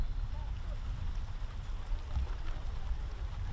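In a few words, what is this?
whistle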